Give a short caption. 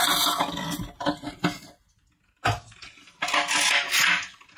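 Crinkling and crackling of a plastic blister pack and a small clear plastic bag being handled and torn open.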